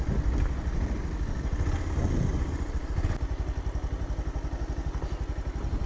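Single-cylinder motorcycle engine running at low speed, uneven at first and then settling into a steady, even putter about halfway through.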